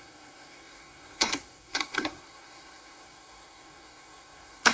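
Short mechanical clicks of the Technics RS-B11W cassette deck's transport keys being pressed: one click about a second in, a quick pair about half a second later, and two more clicks around four and a half seconds in. It is nearly silent between the clicks.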